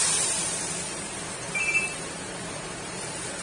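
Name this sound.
tempering sizzle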